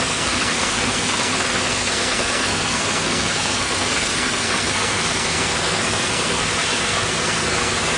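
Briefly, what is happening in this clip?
Top fuel dragster's supercharged V8 running steadily at a loud, harsh, even pitch, with a heavy noisy wash over the engine note.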